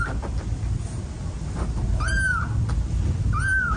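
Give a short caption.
Newborn kitten mewing.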